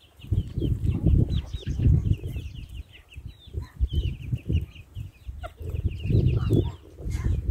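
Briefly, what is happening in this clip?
Chicks peeping among a flock of chickens.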